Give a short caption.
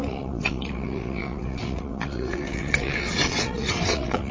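A person faintly chewing a breaded chicken wing, with many small wet mouth clicks and smacks.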